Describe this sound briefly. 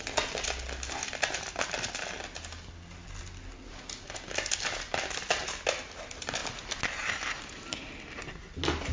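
Close-miked handling of a necklace on its kraft-paper display card: paper crinkling and rustling, with many small irregular clicks and taps.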